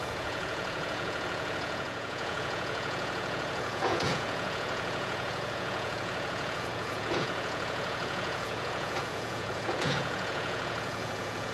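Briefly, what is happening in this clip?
John Deere 5045E tractor's three-cylinder diesel engine running steadily while the front-end loader dumps compost.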